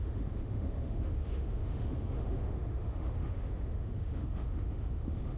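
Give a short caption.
Steady low rumble of surf breaking on the beach, mixed with air buffeting the microphone.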